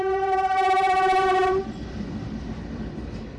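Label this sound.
train horn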